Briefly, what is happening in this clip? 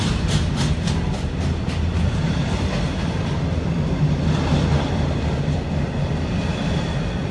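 Freight train of loaded container wagons passing close by: a steady low rumble of wheels on rail.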